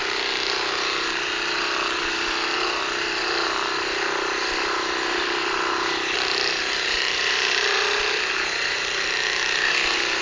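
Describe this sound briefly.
Handheld cordless electric dog clippers running with a steady buzz while trimming a small dog's leg fur.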